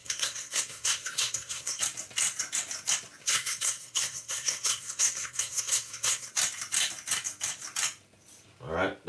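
Hand pepper mill grinding black pepper: a fast, continuous run of crunching clicks for about eight and a half seconds, then it stops.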